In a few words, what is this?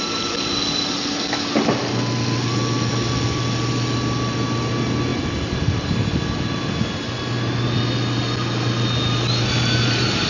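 model boat motor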